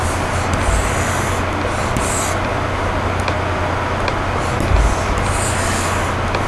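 Computer mouse being dragged and clicked while moving UV shells: soft scraping as it slides across the desk or mouse pad twice, and a few sharp button clicks.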